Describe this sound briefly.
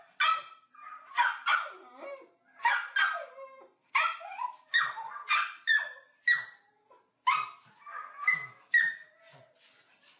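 One sharp bark from a grey-muzzled black-and-white dog.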